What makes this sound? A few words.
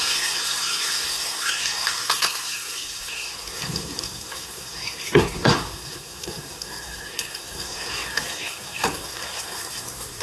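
frying egg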